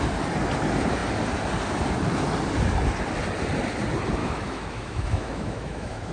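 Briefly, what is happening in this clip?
Small waves breaking and washing up a sandy shore in slow, swelling surges, with wind buffeting the microphone.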